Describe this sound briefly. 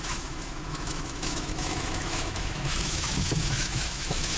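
Handling noise inside a parked car.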